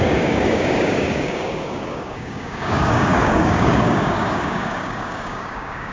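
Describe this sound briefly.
Sea waves breaking on the shore.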